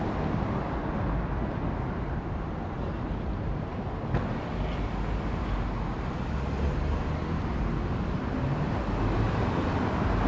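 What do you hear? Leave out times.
City street traffic.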